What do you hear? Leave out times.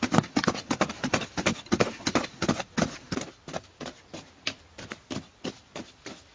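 Hand hoes chopping into hard, dry earth in quick, uneven strokes, two diggers at once.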